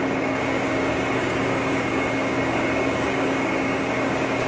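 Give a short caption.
Lucas model 41 horizontal boring mill running steadily while boring an excavator quick attach's pin holes: an even machine hum with a steady high whine over it.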